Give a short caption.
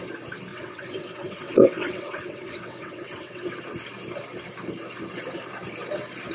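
Floured chopped steak patties frying in hot oil in a pan: a steady sizzle.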